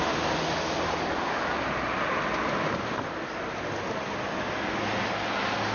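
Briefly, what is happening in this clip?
Steady street traffic noise: a Mercedes-Benz Citaro city bus driving by with its engine running, and cars passing.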